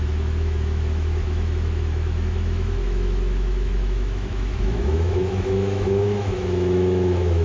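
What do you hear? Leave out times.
Mitsubishi Lancer Evolution X's turbocharged four-cylinder running under load on a chassis dyno.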